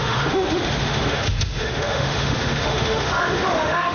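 Voices and chatter from people around a live band stage between songs, over a steady low hum, with a single sharp thump about one and a half seconds in.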